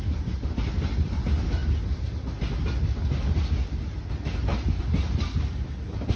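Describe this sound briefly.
Freight train of loaded open wagons rolling past below, a steady low rumble with wheels clacking over the rail joints.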